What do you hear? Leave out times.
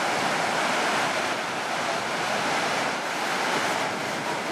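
Ocean surf breaking on a sandy beach: a steady wash of noise that swells and eases a little as the waves come in.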